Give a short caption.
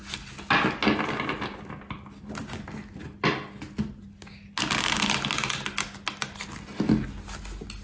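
A deck of tarot cards being shuffled by hand on a wooden table, the two halves pushed into each other and the cards worked through the hands, making rapid flurries of clicking and flicking.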